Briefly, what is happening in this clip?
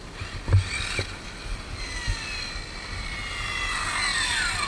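Arrma Limitless 1/7 electric RC car running on short throttle bursts.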